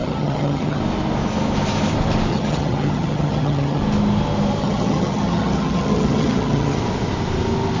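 Diesel engine of a MAN Lion's City G articulated city bus idling while the bus stands still, a steady low hum.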